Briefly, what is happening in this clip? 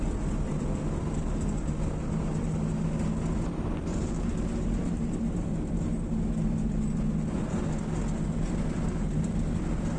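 Bus engine drone and road noise heard from inside the cabin of a moving intercity coach: a steady low hum with an even rush of tyre and wind noise, unchanging throughout.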